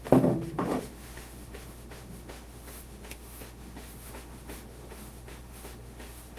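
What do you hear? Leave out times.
A grooming comb rubbing through a Portuguese Water Dog's curly coat, with four short, louder rustling bursts.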